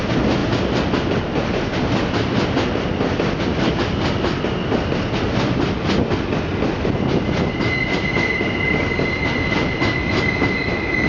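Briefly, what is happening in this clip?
Alstom R160A-2 subway trains running on elevated track: a steady rumble of steel wheels on rail.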